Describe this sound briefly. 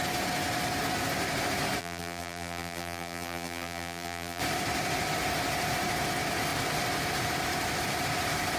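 Cast stretch film extrusion line running: steady industrial machine noise, an even hiss with a constant mid-pitched whine over it.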